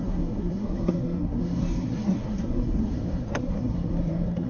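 Car interior noise while driving: a steady low rumble of engine and road heard inside the cabin, with a single sharp click about three and a half seconds in.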